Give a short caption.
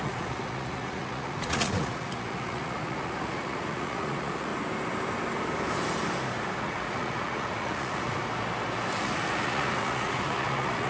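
A car driving, heard from inside the cabin: a steady engine hum under road and tyre noise.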